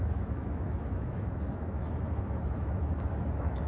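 Steady low background rumble, with a faint click near the end.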